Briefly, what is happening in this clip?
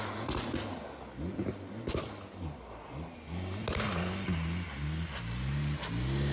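TDI turbodiesel car revving up and down again and again, with sharp exhaust pops and bangs cracking between the revs.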